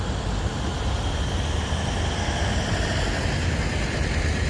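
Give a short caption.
Steady outdoor background noise with a low rumble and no clear single event.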